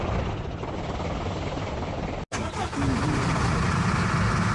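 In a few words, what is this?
truck engine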